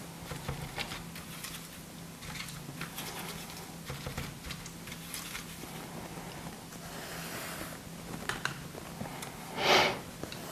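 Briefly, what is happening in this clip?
Watercolour brush mixing paint in a plastic palette: soft scrubbing swishes and light taps of the brush against the palette.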